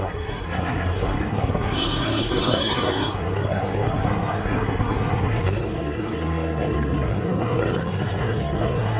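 Vintage Amphicar's rear-mounted four-cylinder engine running close by with a steady low note. About five and a half seconds in, its pitch rises and changes as the car pulls away.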